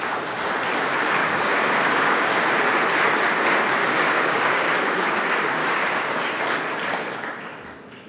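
Audience applauding, building up over the first second or two and dying away near the end.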